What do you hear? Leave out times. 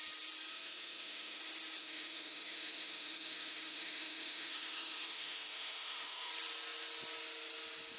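Radio-controlled model helicopter with a Hughes 500 police scale body spooling up.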